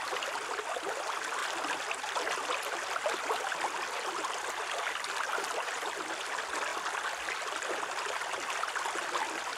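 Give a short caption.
Small stream running over a rock in shallow water: a steady rush of flowing water with many small bubbly pops and splashes.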